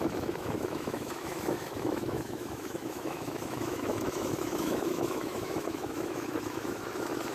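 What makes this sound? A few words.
motorcycle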